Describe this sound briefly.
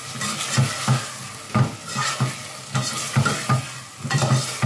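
A perforated steel skimmer scraping and stirring against the bottom of a stainless steel pot while masala and onions fry and sizzle in oil.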